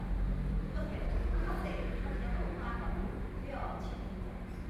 Xīnzhuāng Rd, New Taipei City - dance